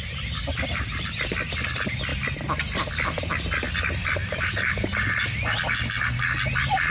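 A mixed flock of chickens and a drake calling as they feed, with many short overlapping clucks and quacking calls in quick succession.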